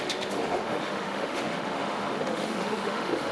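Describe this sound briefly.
Tatra T6A5 tram running along its track, heard from inside the driver's cab: a steady rolling rumble of steel wheels on rail.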